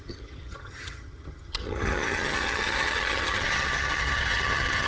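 A sharp click, then from about two seconds in a Parkside bench drill press runs steadily, its bit drilling holes in a steel sheet-metal plate.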